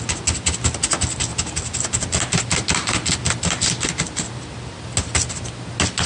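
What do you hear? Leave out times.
Thin translucent paper handled by hand on a tabletop: quick light ticks and taps as fingers press and shift the sheet.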